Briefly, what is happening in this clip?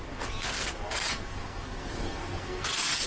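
Rally car engine on the track revving up and down through a corner.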